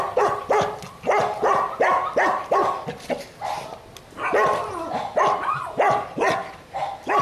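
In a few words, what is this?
dog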